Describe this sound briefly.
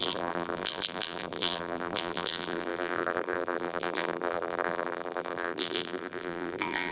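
Busy commercial kitchen background: a steady roar with scattered clinks of dishes and utensils.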